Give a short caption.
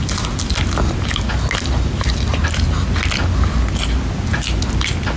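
A Shih Tzu chewing a crunchy dog treat.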